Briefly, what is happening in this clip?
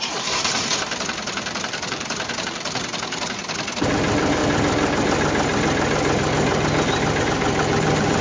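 Tractor engine idling steadily.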